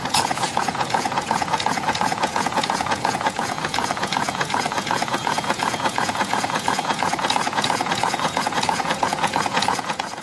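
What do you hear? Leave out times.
Homemade single-cylinder spark-ignition petrol engine, its piston in a car brake wheel cylinder driving a flywheel through a sewing-machine connecting rod, running fast with a steady rapid mechanical rattle.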